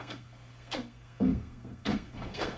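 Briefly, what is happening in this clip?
Interior bedroom door being shut and opened again: sharp latch clicks and knocks.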